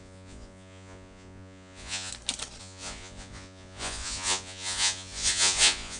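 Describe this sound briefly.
Plastic wrapping and foil wrappers of trading card boxes and packs crinkling and tearing as they are opened by hand, in irregular bursts with short pauses.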